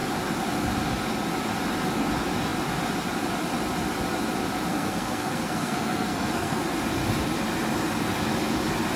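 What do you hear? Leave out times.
Soap dispenser pumped with a couple of clicks.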